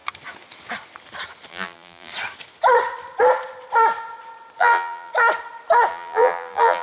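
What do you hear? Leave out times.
Russian piebald hound baying on the trail of a mountain hare.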